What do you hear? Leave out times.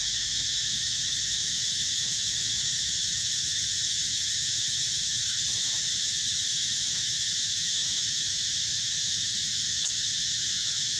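A loud, steady chorus of insects drones without a break.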